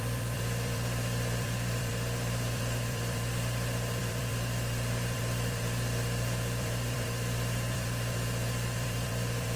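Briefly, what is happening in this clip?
Engine-driven air compressor running steadily at idle: a constant drone with a strong low hum and several steady higher tones, no change in pitch or level.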